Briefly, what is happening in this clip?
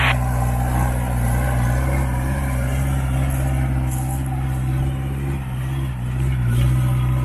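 Engine of a lifted off-road pickup running at a steady, low drone as the truck crawls up a grassy slope.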